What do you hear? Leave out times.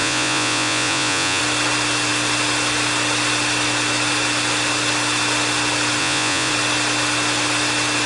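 Electric hair dryer running steadily.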